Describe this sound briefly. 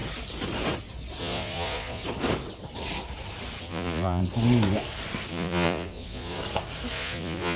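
Soaked paddy rice seed being scooped with a bowl and poured into a woven plastic sack: repeated rustling, scraping strokes of wet grain.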